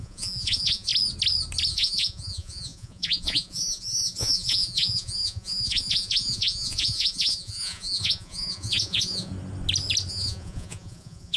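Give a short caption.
Bar-winged prinia (ciblek) singing.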